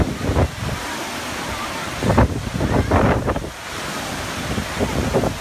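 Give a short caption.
Steady rush of man-made waterfalls cascading down an artificial rock volcano into a pool.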